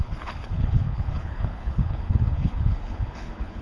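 Wind buffeting the phone's microphone: an uneven low rumble that rises and falls in gusts.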